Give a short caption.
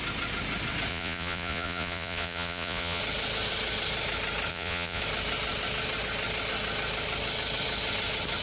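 Car engine running steadily with a rhythmic knock from inside the engine, heard close up from beneath the block.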